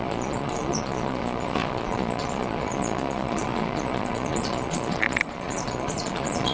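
A cat's claws scrabbling against a window screen: many light, irregular scratchy ticks over a steady hiss.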